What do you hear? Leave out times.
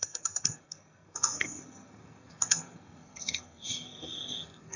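Clicks and keystrokes on a computer keyboard.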